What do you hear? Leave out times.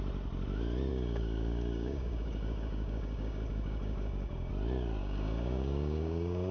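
Kawasaki Ninja ZX-10R's inline-four engine, with a straight-through exhaust, accelerating: two short blips of the throttle.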